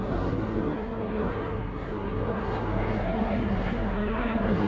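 Helicopters flying overhead: a steady engine and rotor drone that grows a little louder near the end.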